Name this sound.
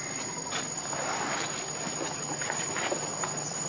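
insect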